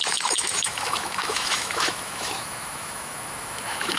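A dog splashing through shallow lake water: a quick run of splashes over the first couple of seconds, then only a few small splashes as it noses at a floating ball.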